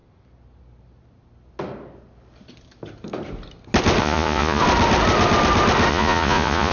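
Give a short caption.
A few sharp knocks.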